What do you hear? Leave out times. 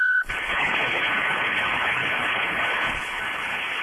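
Moonbounce echo-test cycle from a VHF amateur radio station running WSJT echo mode.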